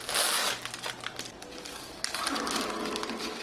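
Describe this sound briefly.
Plastic Oreo cookie package crinkling and rustling as hands open it.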